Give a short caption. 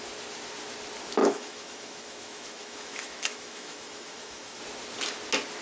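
A cat's paws thumping and tapping on a wooden surface as it leaps and swats at a wand toy.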